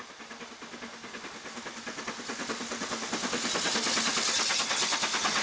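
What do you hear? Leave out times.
Steam-hauled goods train passing.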